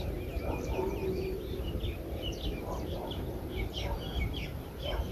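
Small birds chirping in many quick, short calls throughout, over a steady low background noise.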